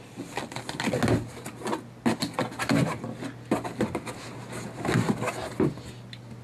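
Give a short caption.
Cardboard shipping box being torn open by hand: packing tape and cardboard ripping as the flaps are pulled apart, in a series of irregular sharp rips and scrapes.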